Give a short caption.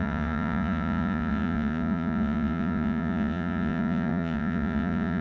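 BMW R1200 motorcycle's flat-twin boxer engine running at a steady speed on the road.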